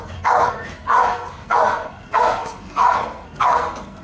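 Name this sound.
dog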